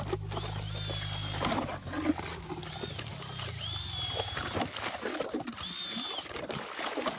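Makita cordless drill turning an ice auger as it bores down through lake ice: a steady motor hum with the crunching and grinding of the blades in the ice. About halfway through the hum fades out, leaving irregular scraping and crunching.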